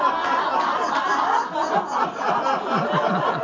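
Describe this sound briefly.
A roomful of people laughing and chuckling together at the punchline of a joke.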